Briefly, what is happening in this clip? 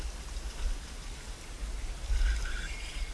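Wind buffeting the camera microphone: a low, uneven rumble that swells and dips.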